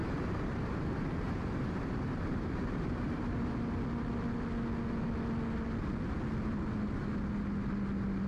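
Loud, steady wind rush over a helmet microphone at speed on a Kawasaki Ninja H2. Under it the supercharged inline-four's note falls slowly as the bike slows in sixth gear.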